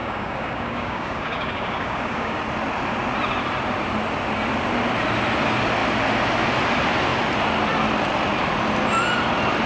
Belfast City Hall
A starting point for locals and tourists, it points us in different directions to go. Whether that is for shopping, drinking, grabbing a quick snack, or finding local tours. Yet, the only thing that truly remains is the scheduled buses that pass in front of the City Hall, and the one lady who feeds a group of seagulls in front of the Burger King.